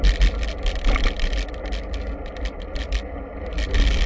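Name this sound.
bicycle on gravel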